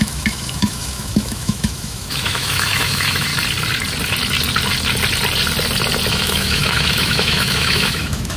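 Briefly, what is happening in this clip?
Popcorn kernels popping in hot oil under a glass-lidded pan: sharp, irregular pops over a frying sizzle.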